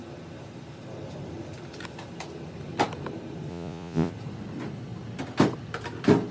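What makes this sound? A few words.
screwdriver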